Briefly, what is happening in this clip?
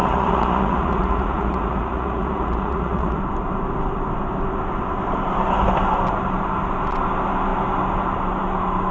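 Car cruising at highway speed, heard from inside the cabin: steady road and tyre rumble with a constant engine drone.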